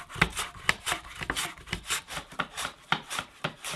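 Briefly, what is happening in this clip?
A raw potato pushed back and forth over a mandoline slicer's blade.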